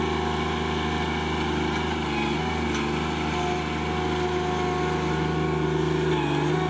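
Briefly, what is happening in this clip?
John Deere 2320 compact tractor's three-cylinder diesel engine running at steady throttle while its loader works a grapple.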